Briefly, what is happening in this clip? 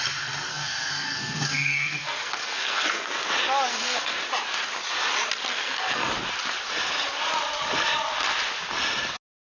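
Ice skate blades scraping and carving on the ice, with sharp clicks and clacks of sticks and puck, heard close up from a player's helmet.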